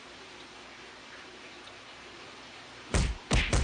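Three dull thumps in quick succession near the end, loud and heavy in the bass, over quiet room noise.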